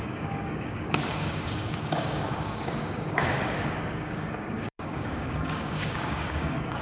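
Table tennis ball knocks: a few sharp, widely spaced clicks of the celluloid ball on paddle, table or floor, the loudest near the end.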